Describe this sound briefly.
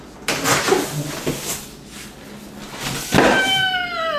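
A car seat's cardboard box and packing being handled as it is unboxed.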